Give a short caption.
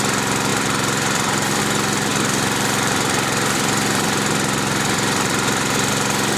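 An automated sheep dip machine running: a small engine drones steadily at one constant speed throughout.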